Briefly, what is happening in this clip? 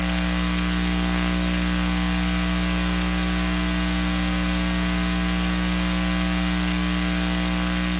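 Steady electrical mains hum with a constant hiss underneath, unchanging throughout.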